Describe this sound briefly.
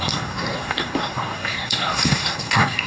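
Close-up sound of a person biting into and chewing a sauce-glazed fried chicken piece: irregular sharp clicks and crunches of the crisp coating and the mouth.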